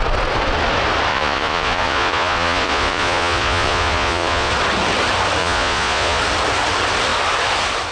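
Panavia Tornado's twin RB199 turbofan engines running with a loud, steady jet noise as the jet rolls along the runway; the noise eases off near the end.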